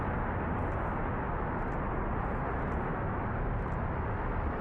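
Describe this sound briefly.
The four hydrogen-fuelled RS-25 engines of the SLS core stage firing together in a static test firing: a steady, continuous rumble that does not vary.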